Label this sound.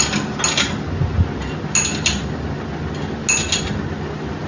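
metal clinking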